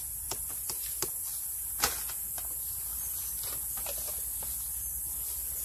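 Scattered light knocks and taps as a green bamboo tube fish trap is handled, tipped and set down on dry palm leaves, the sharpest knock about one and a half seconds in, over a steady high-pitched hiss.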